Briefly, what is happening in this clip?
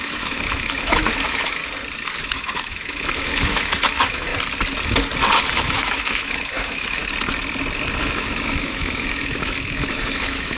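Mountain bike riding down a dirt trail: a steady rumble of tyres on packed dirt and wind on the microphone, with a few sharp knocks from bumps.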